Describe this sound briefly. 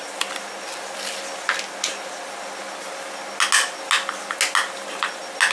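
Metal spoon clicking against a small glass bowl while a little batter is stirred.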